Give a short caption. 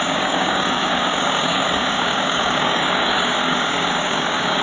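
The engine of a Mr. Sawmill Model 30 portable band sawmill runs steadily as its band blade saws lengthwise through a log.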